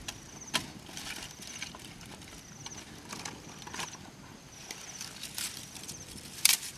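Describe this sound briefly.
Dry grass and twigs crackling and snapping as a small fire is kindled, with a handful of sharp cracks spread through the stretch. Faint high chirping comes and goes in the background.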